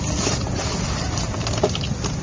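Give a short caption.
Hands gathering small wet fish in a plastic basin and dropping them into a plastic mug: irregular soft clicks, taps and wet slaps of fish on plastic.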